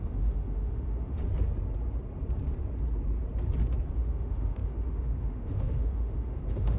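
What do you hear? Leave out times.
Steady low rumble of a car driving, heard from inside the cabin, with frequent irregular light clicks and knocks over it.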